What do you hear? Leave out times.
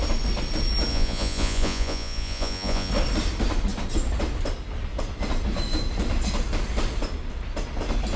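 Loaded Koki container freight wagons rolling past at speed: a heavy rumble with the clickety-clack of wheels over rail joints and a few brief high wheel squeals.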